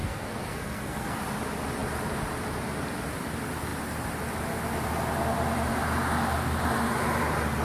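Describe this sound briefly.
Pacific surf breaking and washing in as a steady rush, with wind on the microphone.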